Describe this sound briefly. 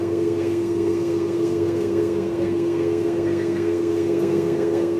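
A steady electric hum from a kitchen appliance motor.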